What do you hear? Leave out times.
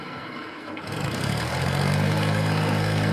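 Powertrac 434 DS Plus tractor's diesel engine under load as it pulls a loaded trolley up a dirt slope.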